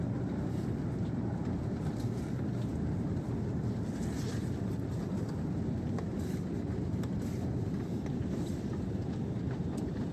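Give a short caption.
Escalator running: a steady low mechanical rumble and hum, with occasional faint clicks.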